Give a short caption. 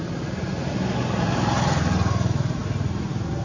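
A motor vehicle passing by.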